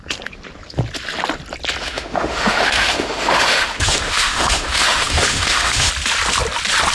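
Footsteps wading through shallow swamp water in trail-running shoes, each step sloshing and splashing, the steps quick and irregular and growing louder after the first second or so.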